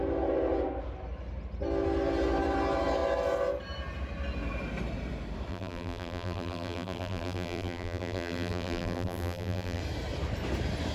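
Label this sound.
freight train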